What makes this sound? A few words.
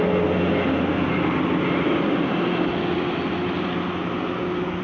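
vehicle engine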